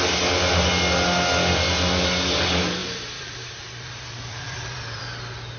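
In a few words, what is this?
power tool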